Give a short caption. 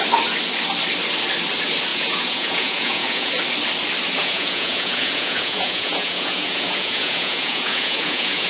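Water running steadily into a bathtub, an even hiss, with a few faint clicks.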